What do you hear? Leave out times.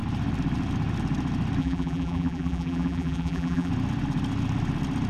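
Shacklock (Fisher & Paykel) Gentle Annie top-loading washing machine spinning, heard from inside the tub.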